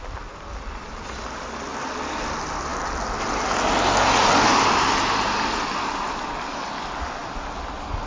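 A vehicle passing by: its tyre and road noise swells to a peak about four and a half seconds in, then fades away.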